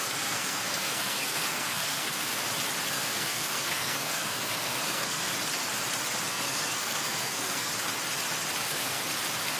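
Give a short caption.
Water falling in many thin streams and drips down a mossy rock face, a curtain-like waterfall splashing steadily with an even, hissing spatter.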